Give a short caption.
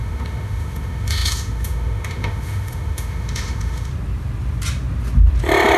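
Amazon parrot climbing a chair leg.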